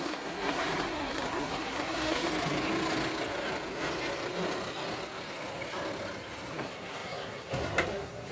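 Small dump truck driving past on a dirt track: its engine and tyres are loudest a few seconds in and fade as it moves away. A single sharp knock sounds near the end.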